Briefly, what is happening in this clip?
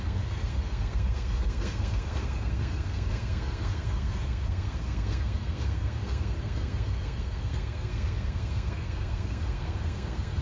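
Freight train rolling past, its cars making a steady low rumble on the rails.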